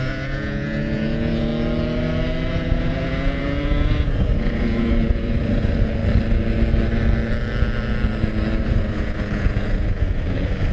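Yamaha RX-King two-stroke single-cylinder motorcycle engine under way: the revs rise for about four seconds, then drop at a gear change to a steadier, lower pitch as the bike cruises on.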